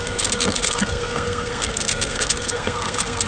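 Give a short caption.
Plastic layers of a YJ MoYu AoSu 4x4 speed cube clicking and clacking as they are turned at speed, in quick bursts of moves with brief pauses between.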